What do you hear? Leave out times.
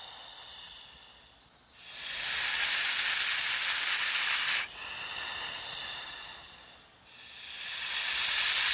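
Common European adder (Vipera berus) hissing.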